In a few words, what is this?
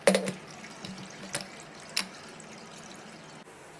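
spoon stirring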